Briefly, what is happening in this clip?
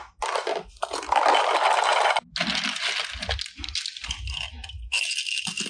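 Small hard plastic snap cubes clattering and rattling against each other as a hand digs and stirs through a bin full of them.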